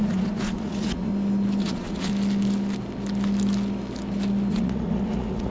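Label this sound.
machine hum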